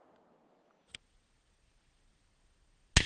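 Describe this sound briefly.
Clicks and knocks of a 6.5 Creedmoor cartridge being loaded into the magazine and chambered in a Savage Model 110 Precision bolt-action rifle.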